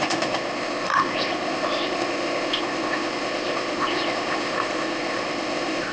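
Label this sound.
cooking utensil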